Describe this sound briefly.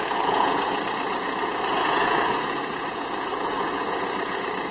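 Old Scania-Vabis L36 truck's diesel engine idling steadily.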